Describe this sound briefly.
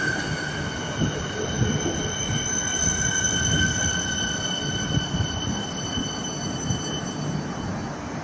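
Siemens electric multiple unit train arriving and slowing along the platform.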